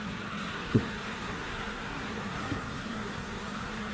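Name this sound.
hum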